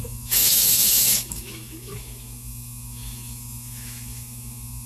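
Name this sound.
water tap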